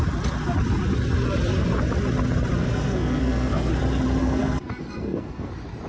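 Riding on a motorbike: low wind rumble on the microphone mixed with engine and road noise, with a steady engine hum. About four and a half seconds in it cuts abruptly to quieter roadside traffic noise.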